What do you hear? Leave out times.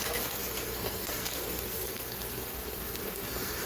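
Sliced onion, green chili and garlic frying in oil in a stainless steel pan.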